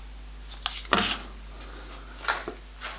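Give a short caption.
A few light clicks and rustling knocks from hands handling the drill press set-up.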